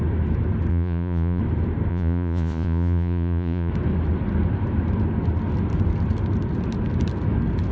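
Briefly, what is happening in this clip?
Steady low engine and tyre drone of a car driving along a dual carriageway, heard from inside the moving car.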